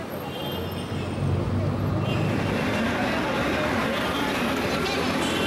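City street ambience: steady road traffic with voices in the background, growing louder about two seconds in.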